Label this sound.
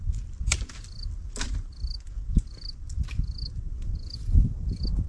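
insect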